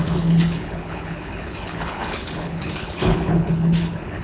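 Sharp metallic clinks and knocks of a steel strip coil and a manual decoiler stand's steel arms and clamp being handled as the coil is fitted, several times, over a low hum that comes and goes.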